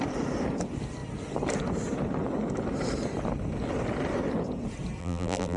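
Wind rushing over the camera microphone and tyres rumbling on hardpacked dirt as a Santa Cruz Megatower V2 mountain bike descends at speed. Several sharp knocks and rattles from the bike come as it goes over bumps.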